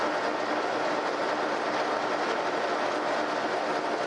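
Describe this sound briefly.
Horizontal boring mill running steadily with a whine from its drive, taking light facing cuts across the pads of a rough casting.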